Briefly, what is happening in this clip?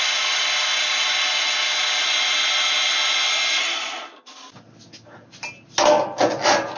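Metal lathe turning a rusty steel tube with a carbide insert.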